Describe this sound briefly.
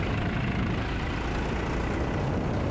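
Go-kart driving on a wet track, heard from on board: the kart's engine running steadily under heavy wind buffeting on the microphone.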